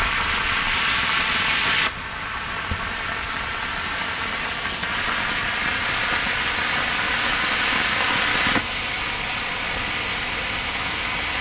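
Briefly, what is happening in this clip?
Blue technical smoke firework hissing steadily as it burns.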